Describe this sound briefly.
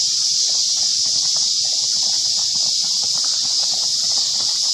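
Steady, high-pitched chorus of insects droning.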